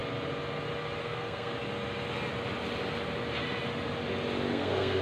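X1 Pro GPS quadcopter drone hovering, its motors and propellers giving a steady hum, with the pitch rising and the sound growing a little louder near the end.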